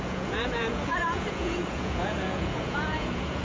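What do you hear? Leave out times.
Steady outdoor street noise with traffic and a constant low hum, and scattered voices of photographers calling out.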